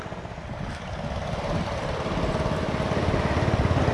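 A small engine running steadily, slowly growing louder.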